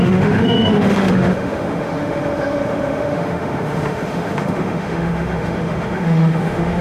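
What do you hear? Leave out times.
Cat propane forklift running and manoeuvring, its backup alarm beeping repeatedly in spells while it reverses.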